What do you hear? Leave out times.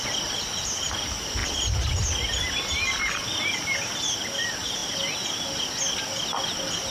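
Steady chorus of insects buzzing continuously at two high pitches.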